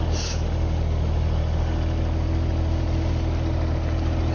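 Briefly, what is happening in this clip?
Kubota mini excavator's diesel engine running steadily.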